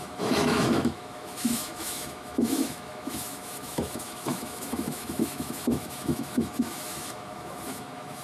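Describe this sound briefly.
A cloth rag rubbing and wiping over the lacquered wooden radio cabinet, wetting the old finish with lacquer thinner to melt out the crazing.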